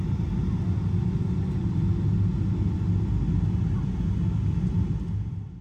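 Steady low rumble of a jet airliner taxiing, heard from inside the cabin. It fades out near the end.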